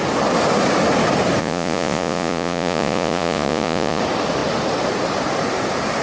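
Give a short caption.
Ocean surf breaking and washing over rocks.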